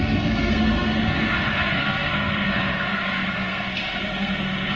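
Diesel locomotive engine running steadily at a distance, a low even drone with a steady hum that fades in and out.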